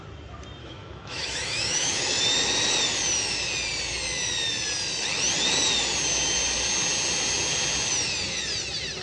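Xtrim corded electric drill's brushed motor starts about a second in and runs with a high whine. The pitch eases down, then rises sharply again as the speed is varied with its newly fitted speed-control trigger switch, holds steady, and winds down to a stop near the end.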